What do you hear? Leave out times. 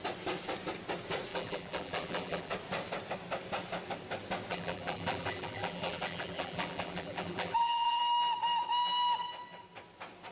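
Darjeeling Himalayan Railway narrow-gauge steam locomotive chuffing in a steady rhythm.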